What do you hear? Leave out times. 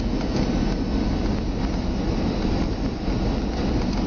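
Cabin noise inside an Airbus A320 descending on approach to land: a steady rumble of the jet engines and airflow heard through the fuselage.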